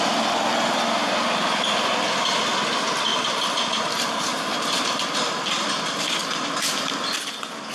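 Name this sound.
leaf litter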